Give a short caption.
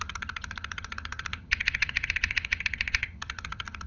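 Fast typing on a Monka 6067 aluminium gasket-mount mechanical keyboard with Sillyworks Hyacinth V2U linear switches and PBT Cherry-profile keycaps.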